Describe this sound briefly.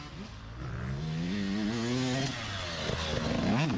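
Youth dirt bike engines revving as bikes ride past.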